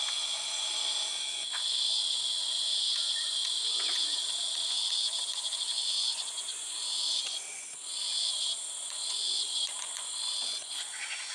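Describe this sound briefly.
Dusk chorus of crickets and other insects.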